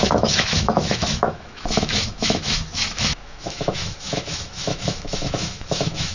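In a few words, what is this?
grinding stone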